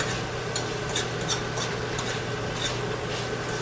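Ground beef sizzling in its own fat in a frying pan while a metal utensil stirs it, with many short scrapes and clicks against the pan.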